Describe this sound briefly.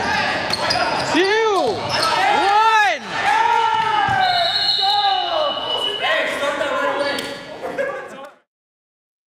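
Men's voices shouting long calls that rise and fall, ringing in a large gymnasium.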